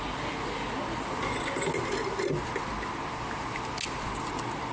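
Small handling sounds at a soldering bench: a few light clinks and rustles as wires and a solder spool are handled, with one sharp click about two-thirds of the way through, over a faint steady hum.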